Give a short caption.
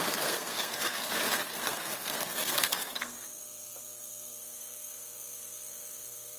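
Three-rail O gauge toy train running on its track, a loud steady mechanical noise with two sharp clicks.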